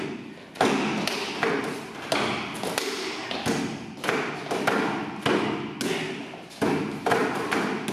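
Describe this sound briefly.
Wooden kung-fu training dummy (mook jong) struck rapidly by hands and forearms.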